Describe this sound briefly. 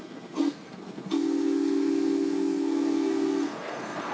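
Ride-on miniature railway locomotive's multi-tone chime whistle sounding four blasts: long, long, short, long, the pattern of a road-crossing signal.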